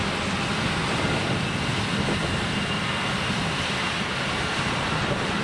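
Jet engines of a taxiing Airbus A350 running at low taxi power: a steady, even rumble with no change in level.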